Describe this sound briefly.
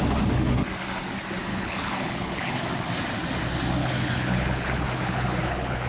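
Small open boat under way, pushed by a Crescent outboard converted to a submerged, direct-drive electric motor.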